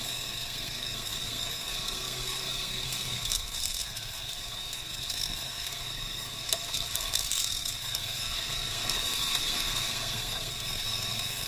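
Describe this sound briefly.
Engine of a two-wheel-drive (2x2) off-road motorcycle running steadily, with a couple of sharp clicks or knocks.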